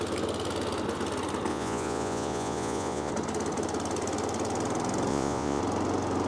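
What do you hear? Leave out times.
The petrol engine of an old 1989 Flymo lawn mower catches just after being pull-started on choke.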